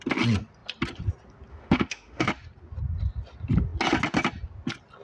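A metal spoon and fork clinking and scraping against a stainless steel tray, a string of short sharp knocks while scooping rice noodles in curry sauce, with a few longer noisy mouth sounds of eating.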